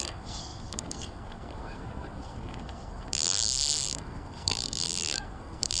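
Redington Crosswater fly reel ratcheting as line is pulled off it by hand: a short burst at the start, then three rasping buzzes in quick succession over the last three seconds, as line is stripped out for a cast.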